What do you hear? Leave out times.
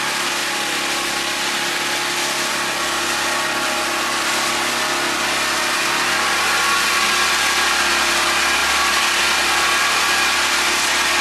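Pontoon boat's motor running at a steady cruising speed, its drone holding one unchanging pitch.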